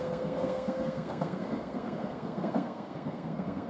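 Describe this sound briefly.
Hankyu electric commuter train pulling out of a station. Its traction motors whine, rising in pitch as it accelerates, under the rumble and clatter of the wheels as the cars pass.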